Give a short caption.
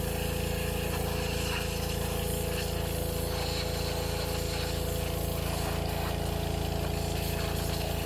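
Gas-engine pressure washer running while its jet blasts rusty dog-proof raccoon traps on concrete.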